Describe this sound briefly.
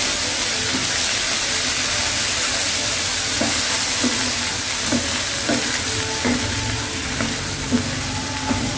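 Corn kernels and green onions sizzling steadily in a stone-coated frying pan while being stirred.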